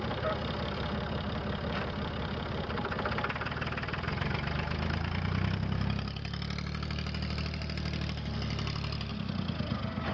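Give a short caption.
Massey Ferguson 250's three-cylinder Perkins diesel engine running just after start-up, its engine speed rising and falling a few times.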